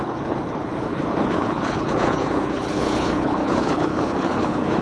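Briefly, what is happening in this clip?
Yamaha XT600E single-cylinder motorcycle engine running under way with wind rush.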